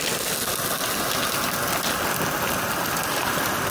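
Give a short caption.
Boiling water being poured from a steel pot into a foil freeze-dried meal pouch, bubbling and crackling as it fills, over the steady hiss of gas canister backpacking stoves burning.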